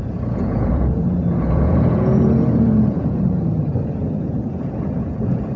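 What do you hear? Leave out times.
MAZ-251 coach's diesel engine running.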